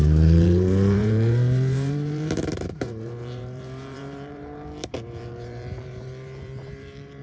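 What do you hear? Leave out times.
Ford Fiesta rally car accelerating hard away.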